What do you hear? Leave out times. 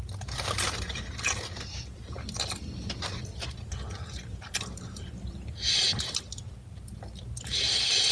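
Close-up chewing of a crispy breaded chicken sandwich: moist crunchy bites and mouth sounds, with a few louder crunchy bursts spread through.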